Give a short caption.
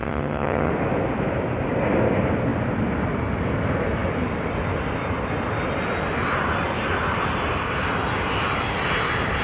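Boeing 767-375ER twin-jet engines during a close-up landing.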